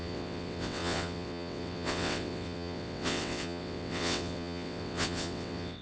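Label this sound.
strikes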